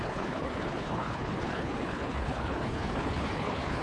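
Steady rushing of a mountain river running over rocks beside the road, an even noise that hardly changes.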